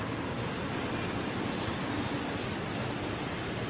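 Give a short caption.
Steady rushing noise of wind on an action camera's microphone and road traffic during a motorbike ride.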